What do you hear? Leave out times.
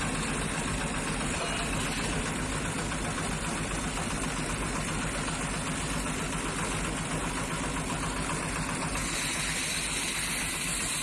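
Heavy machinery engine running steadily under load while a crane hoists a precast concrete girder.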